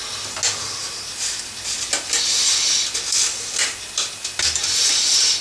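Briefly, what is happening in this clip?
Irregular small clicks and knocks from a photographic enlarger being handled and adjusted, with soft rustling between them.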